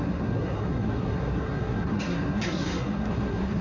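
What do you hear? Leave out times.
Steady low rumble of a vehicle running, heard from inside it.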